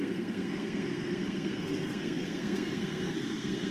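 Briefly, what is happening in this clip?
Steady low drone of engines and rushing air heard inside the cabin of a Boeing 767 airliner on its landing approach.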